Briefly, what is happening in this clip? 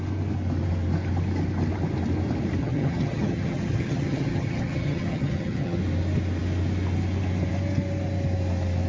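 Hydraulic excavator's diesel engine running with a steady low drone as the machine crawls on its tracks through deep mud, with a faint thin whine that comes and goes.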